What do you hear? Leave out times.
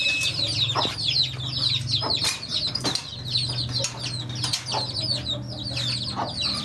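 Chickens clucking and many chicks peeping in quick, high, falling chirps, with a few sharp clicks scattered through, over a steady low hum.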